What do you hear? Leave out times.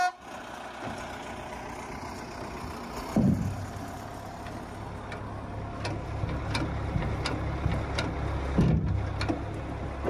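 Caterpillar 950 wheel loader's diesel engine running steadily.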